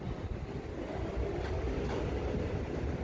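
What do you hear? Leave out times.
R68 subway train passing and drawing away along an elevated steel track.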